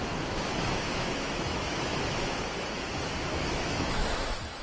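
Waterfall pouring over rock into a pool, a loud steady rush of water that dips briefly about four and a half seconds in.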